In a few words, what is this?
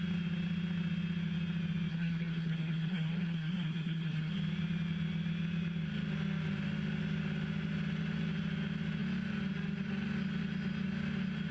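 drone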